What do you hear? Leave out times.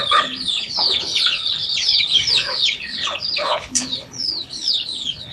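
A flock of young chickens peeping and clucking without pause: many short, high, falling chirps.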